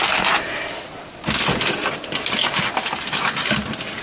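Metallic bubble mailer crinkling and crackling as it is handled and pressed flat: a dense run of crackles at first, a short lull about a second in, then scattered light crackles and taps.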